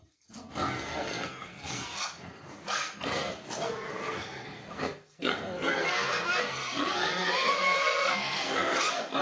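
A pen of domestic pigs squealing and grunting, a near-continuous clamour with brief pauses that gets louder about five and a half seconds in. The pigs are calling for their feed.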